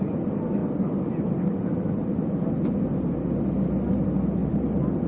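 Airbus A320 airliner in flight on its way in to land: a steady, even rumble of engines and rushing air.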